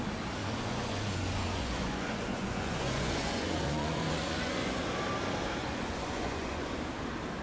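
Street traffic: a passing road vehicle's engine and tyres, its engine note dropping and then rising, loudest about two and a half to three and a half seconds in.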